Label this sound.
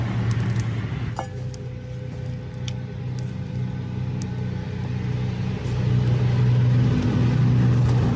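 frying food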